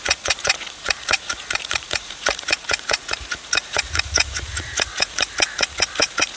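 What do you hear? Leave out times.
Kitchen knife rapidly chopping dill pickle on a wooden log-slice chopping board.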